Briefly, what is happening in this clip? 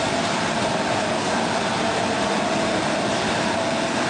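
Commercial popcorn machine running: a steady mechanical rumble and hiss with a constant hum.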